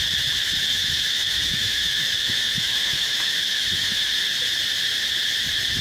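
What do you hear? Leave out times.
A steady, high-pitched chorus of insects droning without a break.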